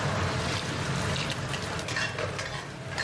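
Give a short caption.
Eggs frying in hot oil in a wok, sizzling loudly.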